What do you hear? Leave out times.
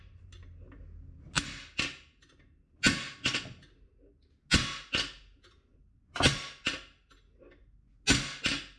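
Hammer blows on a cam bearing driver bar, driving a new cam bearing into its bore in an LS V8 engine block.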